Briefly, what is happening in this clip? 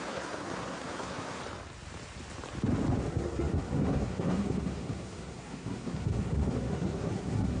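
Heavy rain falling steadily.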